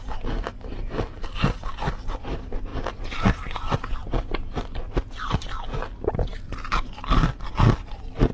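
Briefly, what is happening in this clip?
Refrozen foam ice being bitten and chewed close to the microphone: a dense run of brittle crunches and crackles in quick, irregular snaps.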